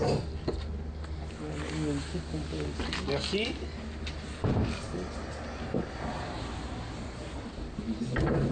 Le Pellerin, France - Coffeehouse morning
Un matin dans un café pmu autour de la piste cyclable la loire à velo.
A morning in a coffehouse around the "loire à vélo" bicycle path.
Fun fact : the only way to cross the river here is by boat.
/zoom h4n intern xy mic